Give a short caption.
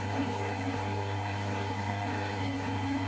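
Milling machine running steadily while a 1/8-inch end mill cuts a slot through a casting: a constant motor hum with several steady higher tones, unchanging throughout.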